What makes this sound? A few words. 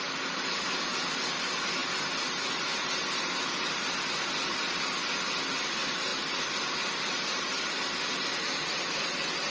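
food processor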